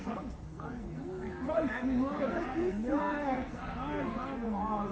Mestni park, Maribor, Slovenia - corners for one minute
one minute for this corner: Mestni park